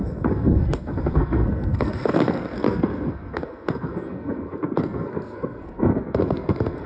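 Many distant fireworks going off at once: a continuous crackle of pops and bangs, with louder single cracks about a second in, near three seconds and at about five seconds.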